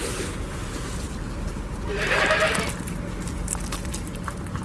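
A goat bleats once, briefly, about two seconds in. Around the call come small clicks of a goat kid biting and chewing a piece of banana.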